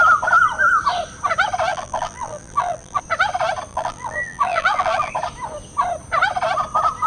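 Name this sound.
turkey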